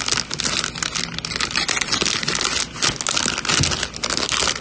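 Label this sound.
plastic packaging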